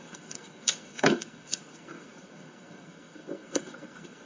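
Hands handling strips of blue masking tape and pressing them onto the box's panels to hold the front panel in place: a few sharp taps and clicks, the loudest a pair about a second in, fainter ones near the end.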